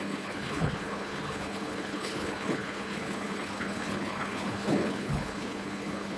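A motor hums steadily, with a few dull knocks: one about half a second in and two close together around five seconds in.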